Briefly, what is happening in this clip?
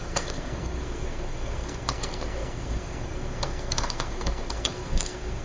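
Computer keyboard typing, faint, in irregular bursts of keystrokes with short pauses between them.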